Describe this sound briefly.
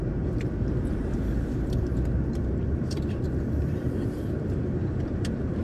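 Steady road and engine rumble inside the cabin of a moving car, with a few faint clicks scattered through it.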